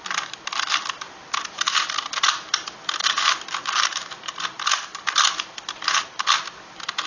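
Plastic 3x3 Rubik's cube being turned quickly layer after layer, giving an irregular run of sharp clicks and clacks as the layers snap into place.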